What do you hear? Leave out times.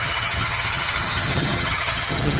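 Zetor 5718 tractor's three-cylinder diesel engine running steadily while pulling a plough.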